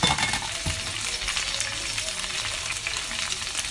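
Oil sizzling in a wok around steamed rice-flour dumplings and a mustard-seed tempering, with steady light crackling and a couple of soft knocks in the first second.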